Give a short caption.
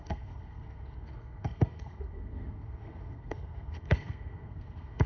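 A volleyball being struck by players' hands and forearms during a rally: a series of sharp slaps.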